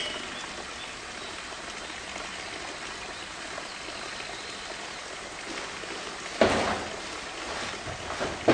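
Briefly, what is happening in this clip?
Steady rushing background noise.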